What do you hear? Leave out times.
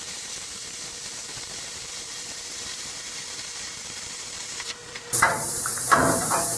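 Air plasma cutter cutting a curve through 1/8-inch steel plate.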